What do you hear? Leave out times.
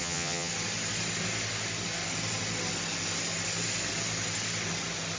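Electric sheep-shearing machine running steadily as the handpiece cuts through a sheep's fleece: a constant low motor hum with a strong high hiss from the cutter.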